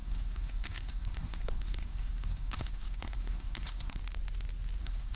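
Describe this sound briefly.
Vinyl record surface noise: steady hiss and scattered crackles over a low rumble, cutting in and out abruptly.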